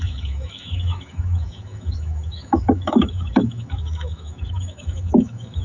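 Hollow knocks on the wooden hull of a small canoe as a fishing rod and reel are handled: a quick cluster of about four knocks about two and a half seconds in, then one louder single knock near the end, over a low, uneven rumble.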